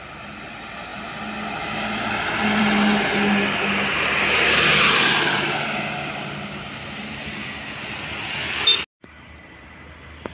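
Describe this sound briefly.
Trucks passing by on a road: engine and tyre noise swells to a peak and fades away, several times.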